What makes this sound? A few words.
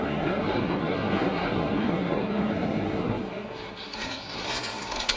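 train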